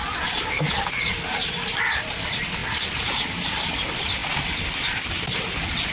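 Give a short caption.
A small hand tool digging into dry soil and leaf litter, with faint rustling and a few sharp knocks.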